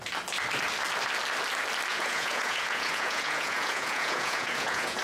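Audience applauding: dense, steady clapping that starts just after the beginning and tails off near the end.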